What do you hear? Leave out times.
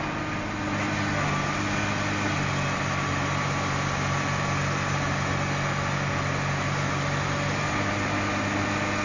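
Heavy diesel engine of a long-reach demolition excavator running steadily under load, its pitch shifting a little as the hydraulics work.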